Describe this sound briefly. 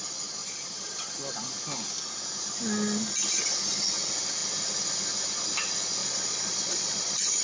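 Pneumatic eyelet-setting press firing.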